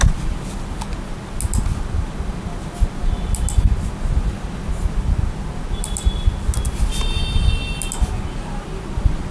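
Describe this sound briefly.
Computer mouse clicks and keyboard key presses.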